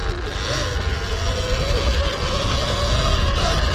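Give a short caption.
Sur-Ron Ultra Bee electric dirt bike riding a dirt trail: the electric motor's whine rises and falls with the throttle, over a low rumble from the tyres on the trail.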